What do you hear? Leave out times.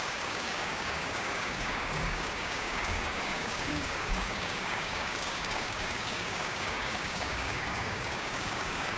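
Audience applause that starts suddenly, holds steady.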